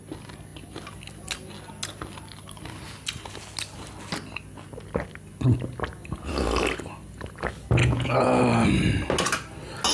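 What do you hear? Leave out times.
Close-miked chewing and biting on roasted goat ribs, full of small wet mouth clicks.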